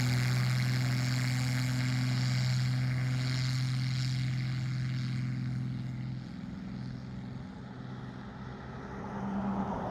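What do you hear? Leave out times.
Cessna 402B's twin turbocharged six-cylinder piston engines and propellers running loudly at close range.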